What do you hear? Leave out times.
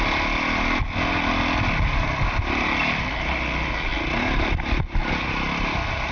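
Dirt bike engine revving up and down through the gears as it races over rough off-road trail, with sharp knocks and rattles from the bike over bumps.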